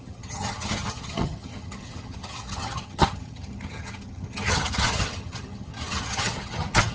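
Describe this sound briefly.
Aluminium foil crinkling and rustling as it is lifted and handled over trays in an oven, with clinks and clatter of metal trays on the oven rack in irregular bursts.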